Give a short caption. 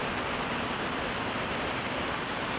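Steady rushing noise of a multirotor drone's spinning propellers and motors, picked up by its own onboard camera, with a faint steady hum under it.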